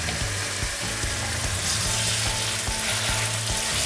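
Thick chunk of pork neck frying in hot oil in a stainless steel pan, a steady sizzle.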